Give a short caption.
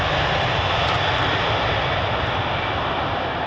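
Boeing 747-400's four jet engines at takeoff thrust as it rolls down the runway: a high whine over a loud steady roar, dropping in pitch as it goes past and slowly fading as it draws away.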